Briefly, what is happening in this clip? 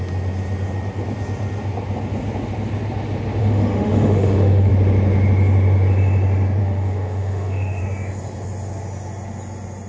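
A diesel High Speed Train (InterCity 125) passing below with a low engine hum and rumbling wheels on the rails.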